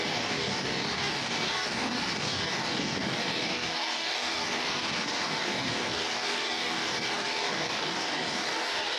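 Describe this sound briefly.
Cessna 172N Skyhawk's four-cylinder Lycoming O-320 engine and propeller droning steadily in flight, heard through the cockpit headset intercom as a loud, even hum over a rushing noise.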